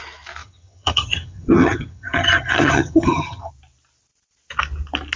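Handling noises at a bucket of particle bait: a run of rough scraping and rustling for about three seconds, then a few sharp clicks about four and a half seconds in.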